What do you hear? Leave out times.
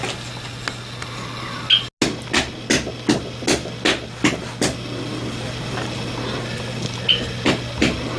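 Sharp clicks: a few scattered ones.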